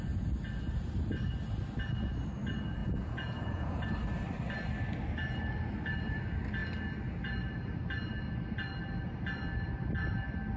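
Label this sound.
crossing bell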